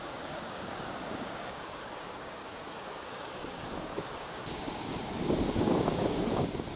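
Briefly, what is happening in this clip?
Floodwater pouring over a dam's spillway and rushing through a flooded channel: a steady rush of water with wind buffeting the microphone.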